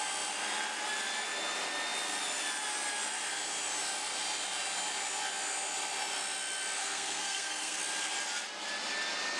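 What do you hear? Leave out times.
Benchtop table saw running and ripping wooden boards lengthwise along its fence: a continuous loud whine with cutting noise, its pitch sagging and recovering a few times as the wood is pushed through.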